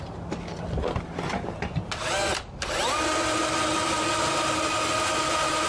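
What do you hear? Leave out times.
A few clicks and knocks of handling.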